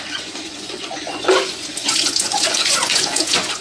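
Water scooped from a metal bucket with a plastic mug and poured over a motorcycle, splashing onto it and the wet concrete from about two seconds in. A short sharp sound comes about one and a half seconds in.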